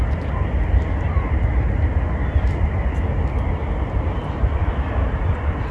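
Outdoor ambience: a steady low rumble with distant city noise, and no distinct events.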